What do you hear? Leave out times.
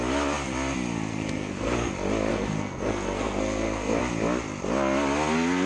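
Dirt bike engine being ridden hard, revving up and down again and again as the throttle opens and closes, its pitch climbing and dropping with each rev.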